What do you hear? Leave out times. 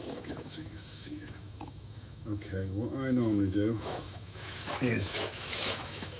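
A man's voice at intervals, too indistinct to be transcribed, over a steady high hiss, with a few sharp clicks or knocks.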